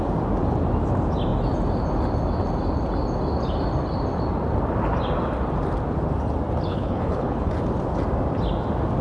Moabit, Berlin, Germany - Football against the wire
Dad and son play intently without speaking.